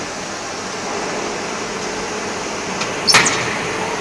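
Hydraulic injection moulding machine running with a steady hum, then a sharp metallic clack with a brief ring about three seconds in as the plastic nut mould opens.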